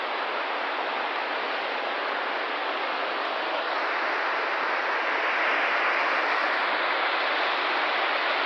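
River water rushing over rocks and a spillway, a steady hiss that grows a little louder and brighter about four seconds in.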